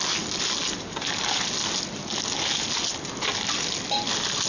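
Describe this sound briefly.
Hands kneading and squeezing a wet ground-cod and breadcrumb mixture in a stainless steel bowl.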